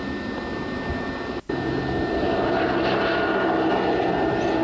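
A steady hiss, cut by a brief dropout about a second in, then a louder, steady engine-like drone with a faint wavering hum.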